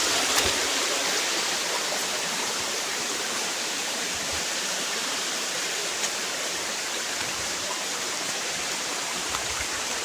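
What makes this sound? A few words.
stream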